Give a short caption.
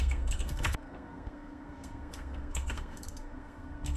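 Computer keyboard keys and mouse buttons clicking in three short clusters of quick taps, as Blender shortcuts (Ctrl+R loop cut, S to scale) are entered and confirmed.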